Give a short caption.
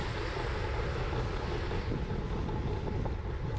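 Riding scooter on the road: steady wind rumble on the action camera's microphone with the rolling noise of the wheels, and a faint steady tone underneath.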